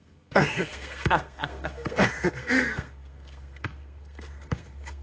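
A person laughing for a couple of seconds, then a basketball dribbled on a concrete driveway, a few single bounces near the end.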